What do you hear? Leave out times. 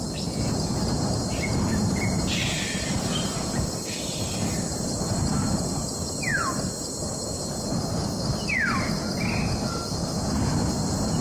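Jungle nature ambience: a low rumble that swells and fades under a steady high hiss.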